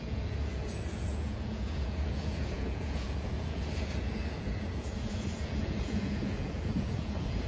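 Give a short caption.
Freight train of autorack cars rolling past close by.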